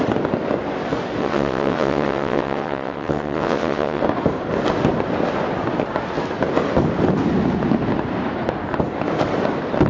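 A dense fireworks barrage: rapid bangs and crackles merge into a continuous rumble, with many sharper reports standing out, a strong one about nine and a half seconds in.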